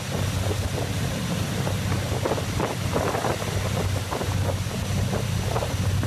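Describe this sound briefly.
Fast patrol boat running at speed: a steady low engine drone under the rushing noise of the wake and spray, with wind buffeting the microphone.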